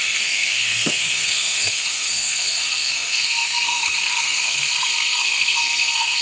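Electric angle grinder with an abrasive disc running steadily against the rubber inside a bike tyre, buffing the inner surface around a cut to prepare it for a patch: a steady high hiss.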